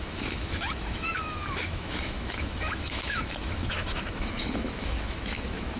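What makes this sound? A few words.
kitten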